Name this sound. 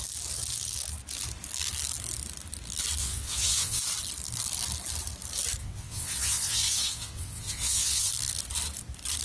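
nail scratching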